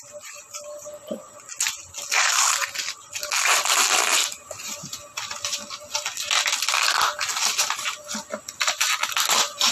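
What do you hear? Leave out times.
Green husks being torn off an ear of corn by hand: a series of separate ripping tears.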